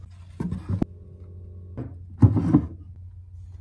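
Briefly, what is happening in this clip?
Paperback books being handled on a wooden bookshelf: scattered soft knocks and scrapes as they are slid out and set down.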